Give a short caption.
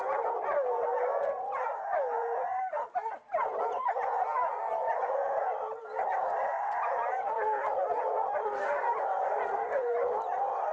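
Hunting hounds baying and howling without pause, several voices overlapping in rising and falling glides. It is the bay of hounds with a wild cat treed above them.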